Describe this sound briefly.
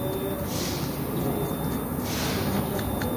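Light metallic clicks, taps and a few short scrapes from hand tools and small metal parts as the valve housing of a clutch booster is dismantled on a bench, over a steady background hum.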